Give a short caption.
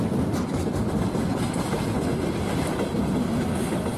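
Loaded timber wagons of a long freight train rolling steadily past at close range, the wheels running over the rails.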